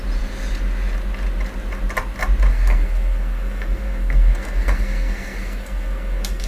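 Scattered small clicks and ticks of a screwdriver working screws out of the back of a graphics card, with the card and tools being handled, over a steady low rumble.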